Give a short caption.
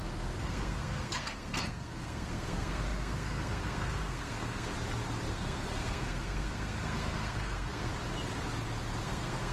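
A tow truck's engine running steadily.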